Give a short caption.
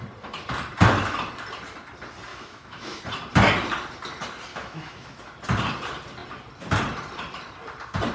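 Gloved punches hitting a leather double-end bag in a series of sharp knocks.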